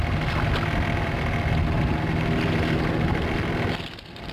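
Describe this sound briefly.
Boat motor running steadily with an even hum, with a few light clicks over it.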